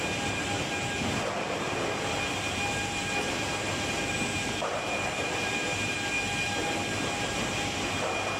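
Timber planing and stacking line machinery running steadily: a continuous loud industrial noise with several steady high whining tones on top.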